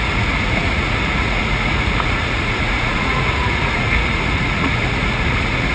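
Steady distant rushing of the Marmore Falls waterfall, with a few faint footsteps crunching on gravel.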